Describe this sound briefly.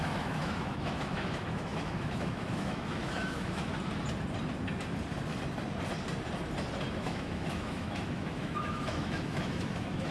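Escanaba & Lake Superior freight train's cars rolling past: a steady rumble and clatter of steel wheels over the rails.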